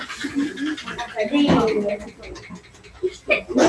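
A sneeze near the end, with faint talking in the background.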